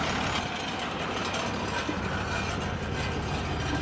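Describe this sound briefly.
A sewer truck's diesel engine idling steadily, with a loud whirring hiss throughout.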